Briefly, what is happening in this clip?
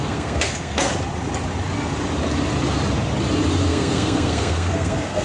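Street traffic.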